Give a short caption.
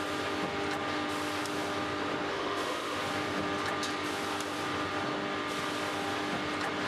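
Vertical form-fill-seal packing machine running: a steady mechanical hum with several constant tones, and a few light clicks.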